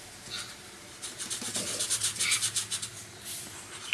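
Felt-tip markers scribbling on paper as children color in: faint, quick back-and-forth strokes.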